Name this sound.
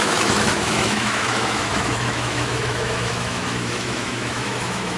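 model train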